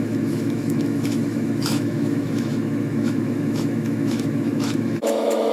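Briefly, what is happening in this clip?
A person biting into and chewing a bread-and-veggie-patty sandwich.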